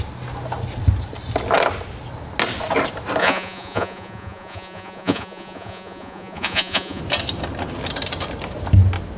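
Hand ratchet on an extension loosening the upper intake manifold bolts: irregular short metallic clicks and rasps of the ratchet, with a quick run of clicks near the end and a sharper knock just before it ends. A faint steady low hum runs beneath.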